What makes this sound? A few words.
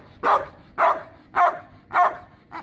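dog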